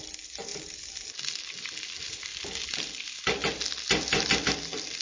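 Sausages sizzling in a frying pan on a two-burner propane camp stove, with a wooden spoon stirring and scraping macaroni in a steel pot alongside. The stirring grows louder for a couple of seconds past the middle.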